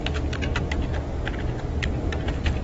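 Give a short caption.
Computer keyboard typing.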